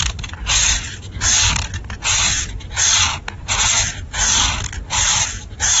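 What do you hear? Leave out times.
Art marker tip scratching across colouring-book paper.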